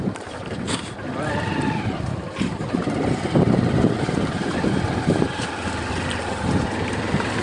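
Motorcycle running while riding over a bumpy dirt forest trail, giving an uneven, steady rumble.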